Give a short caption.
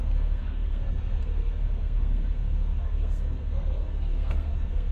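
Double-decker bus engine and road noise in a road tunnel, played back sped up, with pitched tones that slowly rise and fall.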